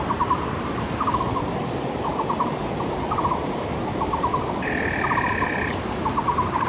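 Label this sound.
animal call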